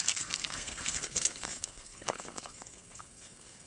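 Footsteps on gravel: a quick run of light steps over about the first two seconds, thinning to a few faint ones, then quiet.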